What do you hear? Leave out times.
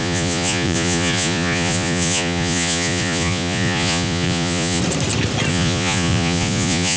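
Knife slicing through a shallot held in the hand, faint crisp irregular clicks as each ring is cut off and drops into a stone mortar.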